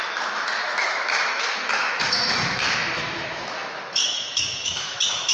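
Referee's whistle ending just under half a second in, then scattered taps and knocks echoing in the sports hall. Near the end comes a quick regular run of sharp claps, about four or five a second.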